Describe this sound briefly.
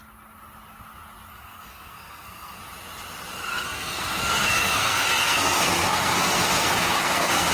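A JR Takasaki Line stainless electric commuter train in orange-and-green livery approaching and passing close by. Wheels clatter on the rails under a steady whine.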